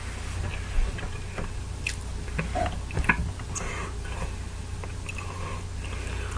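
A person chewing pizza, with scattered small wet clicks and crackles of mouth sounds and a bite into the slice near the end, over a low steady hum.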